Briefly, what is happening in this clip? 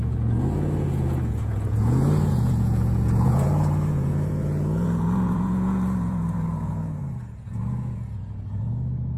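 Comp safari off-road racing car's engine revving hard as it climbs a steep bank.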